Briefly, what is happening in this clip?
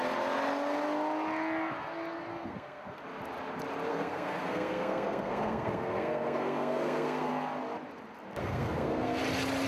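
High-performance supercar engines revving up hard as they accelerate away, several rising sweeps one after another.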